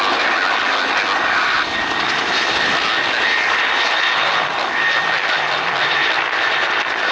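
Bell 212HP helicopter flying low and close: the rush of its two-blade main rotor with a steady high turbine whine over it from the twin turboshaft engines.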